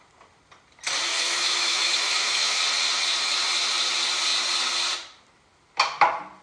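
Cordless power tool's motor running steadily for about four seconds, backing out a 3/8-inch bolt from a clamp on a mower engine. Two sharp metallic clinks follow shortly after it stops.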